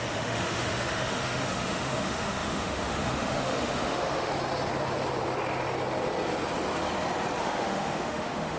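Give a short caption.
Road traffic passing close by: a tour bus's diesel engine running with car and motorcycle engines and tyre noise.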